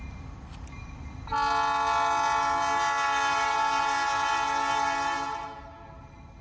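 EMD SW1500 diesel switcher's air horn sounding one long, steady chord of about four seconds, starting about one and a half seconds in. The approaching locomotive's engine rumbles faintly before and after it.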